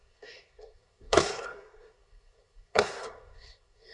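Steel drywall trowel scooping joint compound out of a bucket and scraping it onto a hand-held hawk: two sharp strokes about a second and a half apart, each trailing off over about half a second.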